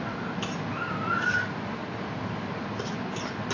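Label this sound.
fork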